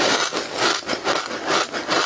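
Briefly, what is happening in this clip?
Close-miked biting and chewing of powdery ice.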